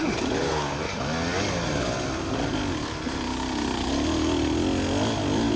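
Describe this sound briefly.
Dirt bike engine ridden hard off-road, its pitch rising and falling constantly with throttle and gear changes, with a few short knocks among it.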